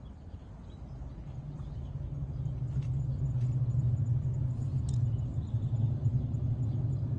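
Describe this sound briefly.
A vehicle passing at a distance.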